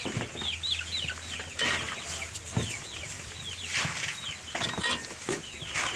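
Chicks cheeping over and over in short rising-and-falling peeps, with a few sharp knocks from buckets being handled, the loudest about five seconds in.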